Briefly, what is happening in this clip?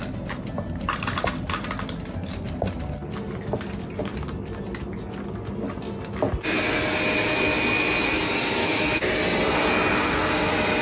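Several cats eating dry food from bowls, with scattered small crunching clicks.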